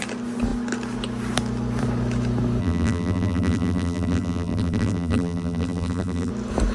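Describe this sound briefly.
Built-in microwave oven running with a steady low hum while melting butter in a glass measuring cup.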